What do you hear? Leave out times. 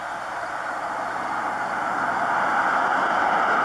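A vehicle passing on the road.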